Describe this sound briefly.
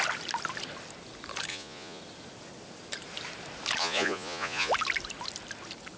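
Lake water splashing and sloshing as a freshly caught rainbow trout is rinsed by hand in the shallows, in two spells.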